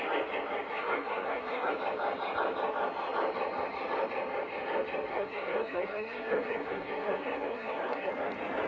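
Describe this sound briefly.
Sound-equipped O-gauge model steam locomotives running.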